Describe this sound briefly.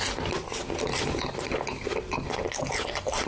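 A person chewing and biting into strawberry desserts close to the microphone: continuous mouth sounds with many short clicks and pops.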